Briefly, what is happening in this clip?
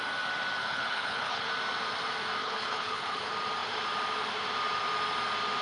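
Airbus A321neo's two turbofan engines running at taxi power: a steady whine over a hiss.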